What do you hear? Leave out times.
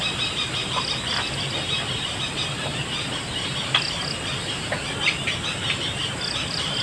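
Outdoor ambience of insects chirping.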